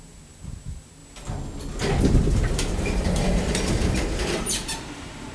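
Elevator doors sliding, a rattling rumble with many small clicks that swells about a second in and fades near the end, after a couple of faint clicks.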